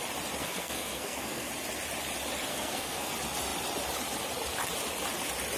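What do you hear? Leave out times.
Shallow stream water running and trickling over rocks, a steady rushing sound with a few brief clicks.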